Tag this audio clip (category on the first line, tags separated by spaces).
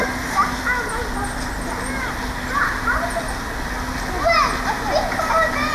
Soundscapes > Nature
field-recording weather-data